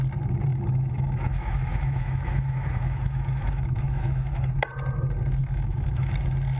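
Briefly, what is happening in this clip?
Steady, loud wind and road rumble on a bicycle-mounted camera's microphone during a fast road descent.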